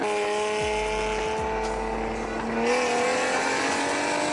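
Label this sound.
car engine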